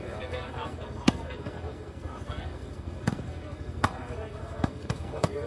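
A volleyball struck by players' hands and arms during a rally: four sharp slaps, the loudest about a second in, the others a few seconds later, over a murmur of crowd voices.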